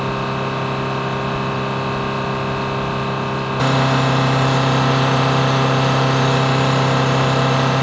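Steady machine drone of flight-line ground support equipment running, a constant hum with many even tones and no change in pitch. About three and a half seconds in it steps up in loudness with a stronger low hum.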